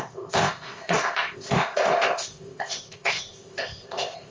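Irregular clinks and knocks of kitchen utensils and cookware being handled, over a faint steady low hum.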